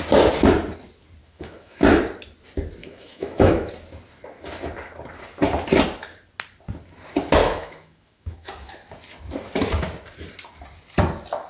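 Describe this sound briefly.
American Akita puppy tugging and mouthing at a plush dog toy in a game of tug-of-war.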